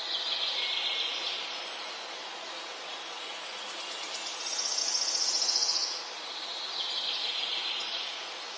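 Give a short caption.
Outdoor ambience.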